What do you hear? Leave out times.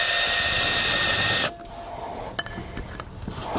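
Hilti cordless drill spinning a wire brush wheel against the painted cast-iron top of a gumball machine, scuffing off the paint's shine so new paint will adhere. It is a steady motor whine over the scratch of wire on metal.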